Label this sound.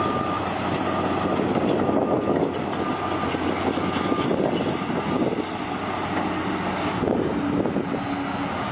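excavator engine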